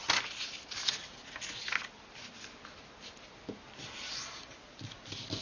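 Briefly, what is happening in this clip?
A sheet of A4 paper being folded and creased by hand into a paper airplane: irregular rustling and crinkling, with sharp crackles as the folds are pressed flat.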